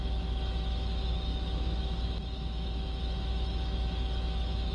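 Steady low hum of a powered-up Mazak CNC lathe idling with its spindle stopped, with a faint steady whine above it.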